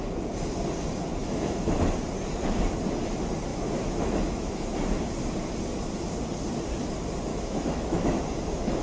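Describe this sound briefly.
Running noise of an 81-760/761 'Oka' metro train heard from inside the passenger car: a steady rumble of wheels and traction gear, with occasional clacks as the wheels pass over rail joints.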